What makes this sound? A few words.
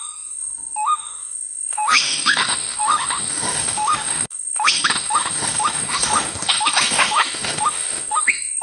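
waterhen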